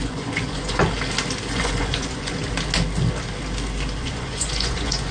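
Sweet potato fritters deep-frying in hot oil: a faint steady sizzle with scattered small crackles and pops.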